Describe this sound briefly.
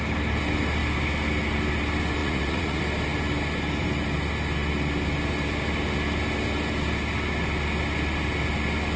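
Cessna 172's piston engine and propeller running steadily, heard inside the cabin as a constant hum that does not change in pitch.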